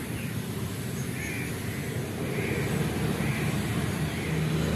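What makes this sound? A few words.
bird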